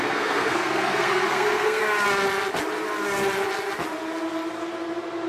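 Race car engines heard from beside a street circuit, a continuous high-pitched drone that wavers slightly in pitch, with a higher engine note sliding down about two to three seconds in.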